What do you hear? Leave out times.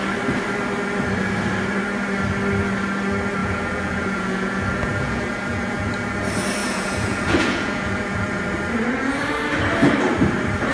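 Hyundai forklift moving a pallet of beehive boxes, its motor giving a steady whine.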